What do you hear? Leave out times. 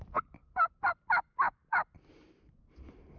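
Wild turkey yelping: a run of about six short, sharp yelps.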